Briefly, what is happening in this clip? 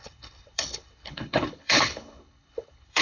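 Metal clanks and clicks from hand tools and the Ferrari F355's rear brake rotor as the rotor is worked loose and pulled off the hub. There are a few sharp separate knocks.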